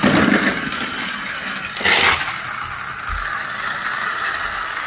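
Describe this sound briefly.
Magic Tracks battery-powered toy car's small motor whirring steadily as it runs along the plastic track, with a few sharp knocks and clatters.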